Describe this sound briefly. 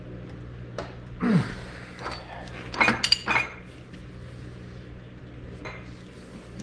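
Steel hand tools clinking on the transmission's counter shaft nut and case.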